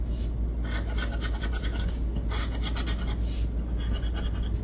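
Scratch-off lottery ticket being scratched with a hand-held scraper: faint runs of quick scraping strokes that start about a second in and come in three or four bursts.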